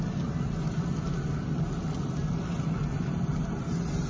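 Pit Boss pellet grill running on high with the lid open: a steady low hum from its fan and the burning pellet fire under the grate.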